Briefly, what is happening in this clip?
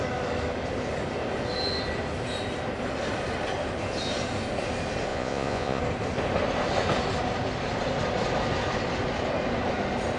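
BNSF freight train rolling past: a steady rumble of cars on the rails, with short high-pitched wheel squeals now and then.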